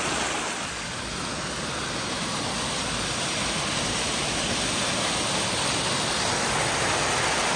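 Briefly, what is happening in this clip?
Mountain creek rushing over rocks and fallen logs.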